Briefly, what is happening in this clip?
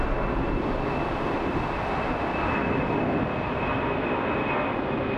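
Jet engine noise from an Airbus A320 rolling on the runway.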